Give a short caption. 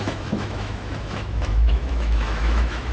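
Close-miked food handling and eating sounds.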